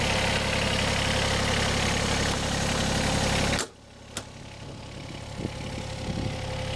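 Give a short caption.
John Deere 26G mini excavator's diesel engine idling steadily.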